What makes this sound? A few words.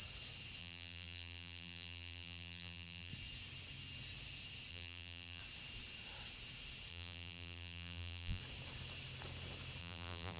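insects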